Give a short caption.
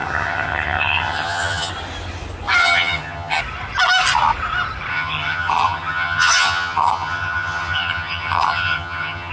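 A flock of flamingos honking: many short calls overlapping and following one another.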